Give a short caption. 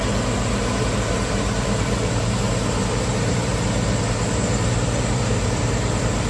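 Car ferry's engine running steadily under way: an even, low hum with a haze of noise over it.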